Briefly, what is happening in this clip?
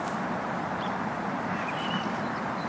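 A flock of ducks quacking on and off over a steady background hiss.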